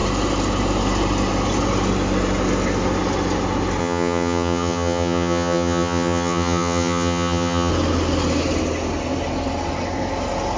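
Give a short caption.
Wheat threshing machine running steadily with a low engine drone.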